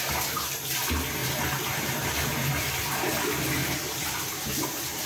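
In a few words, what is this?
running water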